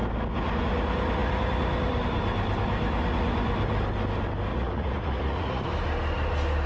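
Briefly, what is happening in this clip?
Big-rig diesel, the CAT C15 in a Peterbilt 379, running under load right beside its exhaust stack.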